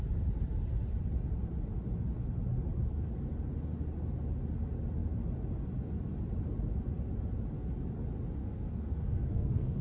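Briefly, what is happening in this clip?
A car heard from inside the cabin while driving on a wet road: a steady low engine and road drone with tyre noise, its engine note shifting a few times as the speed changes.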